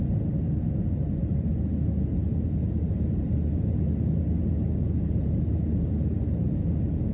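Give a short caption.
Cabin noise of a Boeing 737-800 climbing after take-off: its CFM56-7B engines and the air rushing past the fuselage make a steady, deep noise with a constant low hum underneath.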